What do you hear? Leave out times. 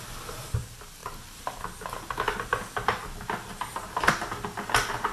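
Screwdriver backing out screws from the plastic case of a Nellcor N-600x pulse oximeter monitor: scattered small metallic clicks and scrapes.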